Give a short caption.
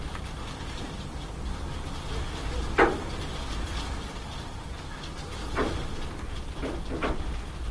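Rain falling and dripping off a roof edge: a steady hiss over a low rumble.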